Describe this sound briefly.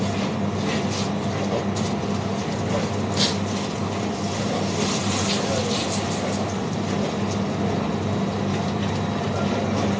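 Steady hum and rush of a commercial kitchen extraction hood, with irregular taps of a chef's knife cutting bread into cubes on a plastic cutting board.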